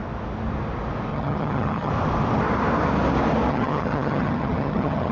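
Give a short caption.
Heavy trucks' diesel engines running as they drive past, in several short passes cut together, each ending abruptly. The first, loudest pass carries a steady engine note; the later ones swell gradually as each truck approaches.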